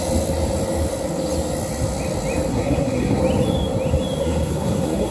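Steady outdoor rumble with a faint steady hum, and a bird chirping a quick run of short rising notes in the middle.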